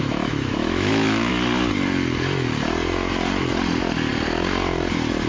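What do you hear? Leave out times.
Yamaha dirt bike engine pulling hard on a woods single-track, revs rising and falling continuously with the throttle.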